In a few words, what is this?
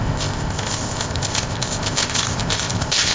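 card pack wrapper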